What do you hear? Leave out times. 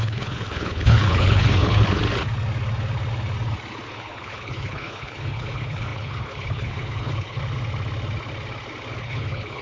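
Single-cylinder four-stroke engine of a 2021 Beta 430 fuel-injected dirt bike idling steadily on its own from a cold start, throttle untouched, while it warms up and the stepper motor adapts the idle air.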